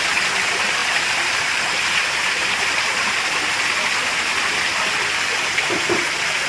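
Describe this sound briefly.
Small rock-garden waterfall.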